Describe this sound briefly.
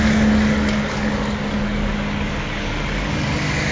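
Road traffic.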